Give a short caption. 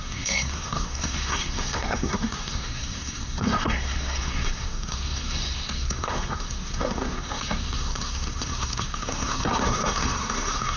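Eggs and sausages sizzling in a frying pan, with a dozen or so sharp clinks and knocks of a utensil against the pan at uneven intervals.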